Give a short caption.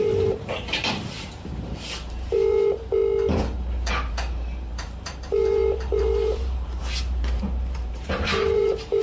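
Phone ringback tone of an outgoing call not yet answered, played through the phone's loudspeaker.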